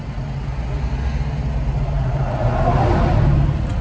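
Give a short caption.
Steady low rumble inside a parked car's cabin.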